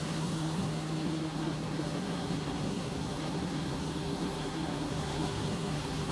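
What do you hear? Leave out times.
Large truck engine running while driving: a steady, even drone.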